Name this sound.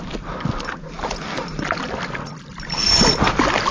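fish splashing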